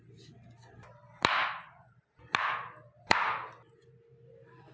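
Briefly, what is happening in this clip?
Kitchen knife slicing through raw cabbage and carrots.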